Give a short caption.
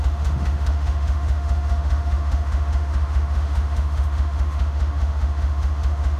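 A Norfolk Southern GE ES44DC diesel-electric locomotive idling while standing still: a steady, deep engine throb with an even pulse and a steady whine above it.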